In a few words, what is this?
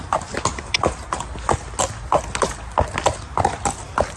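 horse hooves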